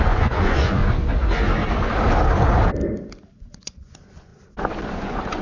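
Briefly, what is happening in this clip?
Wind rushing over the camera microphone and mountain bike tyres rolling over loose gravel, with many small clicks and ticks from stones.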